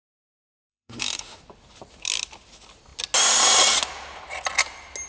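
Hands working parts loose on a motorcycle frame: scattered clicks and knocks, with one loud scraping, rustling noise lasting under a second about halfway through. It starts after about a second of silence.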